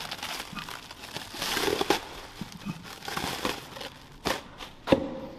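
Black plastic bag wrapping crinkling as it is pulled off a heavy flywheel, with two sharp clicks near the end.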